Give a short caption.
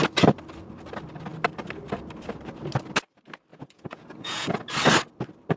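Workshop bench-work sounds: irregular sharp clicks and knocks of tools and sheet metal being handled on a bench.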